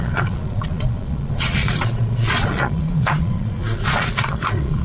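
Soft rustling and swishing of paper pages as an old stapled paperback cookbook is leafed through, several faint swishes in a row over a low steady hum.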